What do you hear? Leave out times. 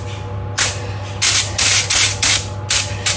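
Kitchen knife tip punching small holes in aluminium foil stretched over a baking tray: about a dozen sharp, irregular crackling pops.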